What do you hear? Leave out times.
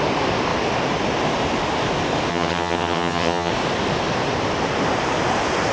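Rushing white water of a rocky stream and waterfall, a steady, continuous rush of water.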